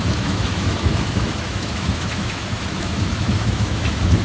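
Thunder rumbling low and continuously under steady rain, with faint taps of raindrops.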